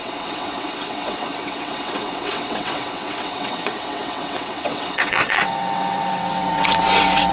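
Pushbutton station selector of a 1946 Farnsworth radio being pressed: three sharp mechanical clacks about four and a half seconds in, after which the set gives a steady hum over faint static hiss. The uploader puts the static down to fluorescent lighting.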